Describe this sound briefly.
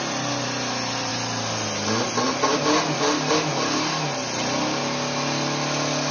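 Isuzu D-Max turbodiesel pickup doing a burnout: the engine is held high and revved while the rear tyres spin.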